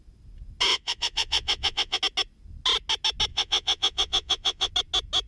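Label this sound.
duck call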